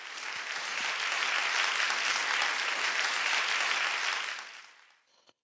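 Applause, swelling in over about a second, holding steady, then fading out around four and a half seconds in.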